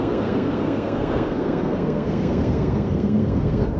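Steady rush of river water pouring over a low dam spillway, with wind buffeting the microphone.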